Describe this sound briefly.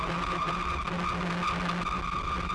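Contemporary chamber quartet of violin, saxophone, accordion and percussion holding one loud, sustained high tone with a noisy, screechy edge over a steady low drone.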